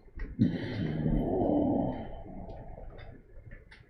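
A long breathy exhale lasting about a second and a half, starting just over half a second in, with faint light ticks before and after it.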